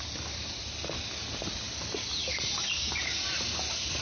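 A few short, high, descending bird chirps about halfway through, over a steady high-pitched hiss that grows louder near the middle.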